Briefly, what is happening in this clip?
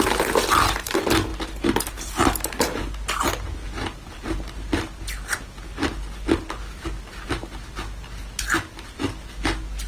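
Coloured ice being bitten and chewed close to the microphone: sharp brittle crunches throughout.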